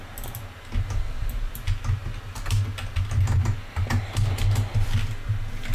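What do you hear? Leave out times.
Typing on a computer keyboard.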